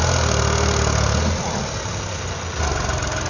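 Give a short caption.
New Holland farm tractor's diesel engine running hard under load as it drags a leveller blade through loose sand. The low engine note steps up and down a couple of times.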